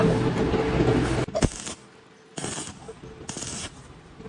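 Stick (arc) welding tacks: several short bursts of arc crackle, each well under a second, with gaps between. Before them, in the first second and a half, a steady hum and small metal sounds as the nut and bolt are handled.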